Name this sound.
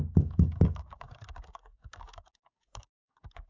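door knock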